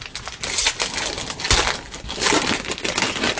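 Foil trading-card pack wrapper crinkling and tearing as it is ripped open by hand. The crackling comes and goes and is loudest about two and a half seconds in.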